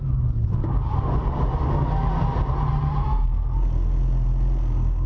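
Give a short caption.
Mitsubishi Lancer Evolution V's turbocharged four-cylinder engine heard from inside the cabin, revving up and dropping back repeatedly through gear changes while the car is driven hard.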